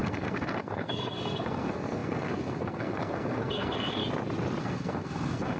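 Bajaj Pulsar 220's single-cylinder engine and wind rushing past the microphone while riding, as a steady noise. A vehicle horn sounds twice, briefly, about half a second in and again about three and a half seconds in.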